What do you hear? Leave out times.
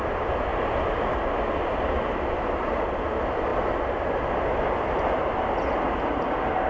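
Steady, even jet noise from an Airbus A380-861 airliner on final approach, its four Engine Alliance GP7200 turbofans running at approach power.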